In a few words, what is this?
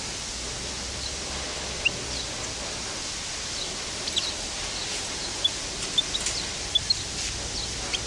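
goldfinch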